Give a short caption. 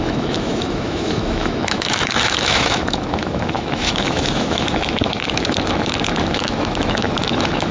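Cooking at a pot on a gas camp stove: a steady hiss of the burner and simmering broth under crinkling and tearing of a ramen packet and light clicks and scrapes of wooden chopsticks against the pot.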